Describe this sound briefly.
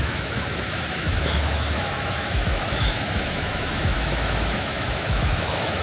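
Steady rush of a mountain stream and waterfalls.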